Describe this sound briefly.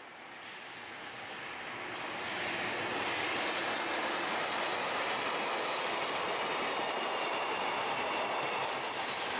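JR Central 373 series electric train pulling in alongside the platform.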